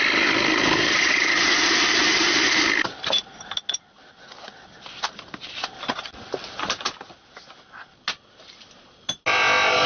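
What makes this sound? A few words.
workshop tools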